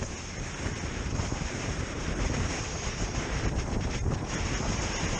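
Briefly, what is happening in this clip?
Wind buffeting the camera microphone while kite-skiing over snow, a rough fluttering rush with a steady high hiss on top.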